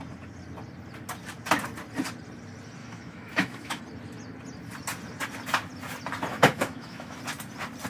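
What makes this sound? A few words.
handling noise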